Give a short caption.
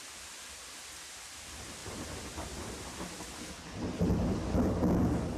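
Thunder rolling over steady heavy rain.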